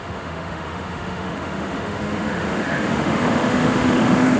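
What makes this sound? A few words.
truck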